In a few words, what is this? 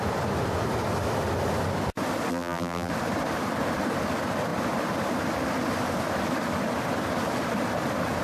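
stream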